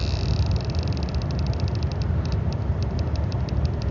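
Insects calling in the roadside grass: a steady high trill gives way about half a second in to a run of quick, evenly spaced chirps, which then carry on more sparsely. Under it runs a low steady rumble.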